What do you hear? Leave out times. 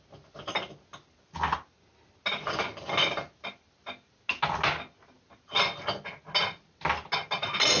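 Scattered light knocks and taps as fruit and utensils are handled on the counter.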